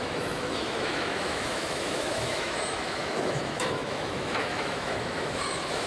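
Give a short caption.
Steady din of machinery and conveyors on a car-body assembly line.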